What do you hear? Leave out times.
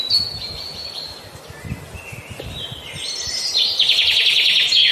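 A bird singing.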